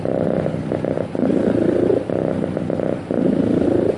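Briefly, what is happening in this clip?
Contented domestic cat purring steadily.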